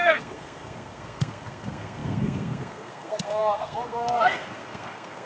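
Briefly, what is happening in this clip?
Footballers' voices shouting and calling out across an open training pitch during a passing drill, with a few sharp knocks of the ball being kicked.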